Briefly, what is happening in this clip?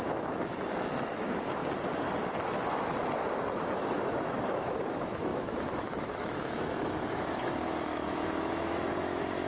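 Small motorcycle engines running while being ridden, among them a Suzuki DS80's two-stroke single.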